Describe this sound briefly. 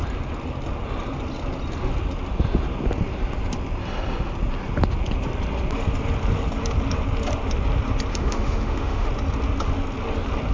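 Mountain bike rolling along a paved path: steady tyre noise with a faint hum, a deep rumble of wind on the microphone, and a few light clicks and rattles from the bike.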